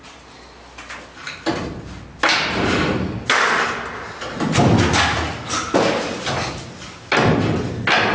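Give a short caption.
Heavy banging of metal during elevator demolition.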